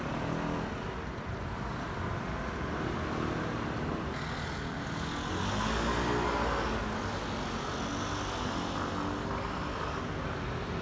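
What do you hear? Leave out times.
City road traffic circling a roundabout: a steady hum of passing cars.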